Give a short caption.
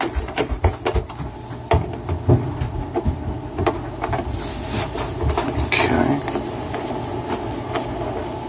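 Sheet-metal furnace door panel being fitted back on and its screws turned with a hand nut driver: scattered metallic clicks and knocks, in clusters, over a steady low hum.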